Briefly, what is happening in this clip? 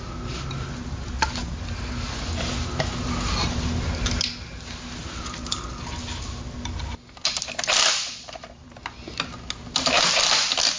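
Scattered metallic clinks and taps of bolts and hand tools being handled while bolts are fitted to the front of a bare engine, coming in several short clusters.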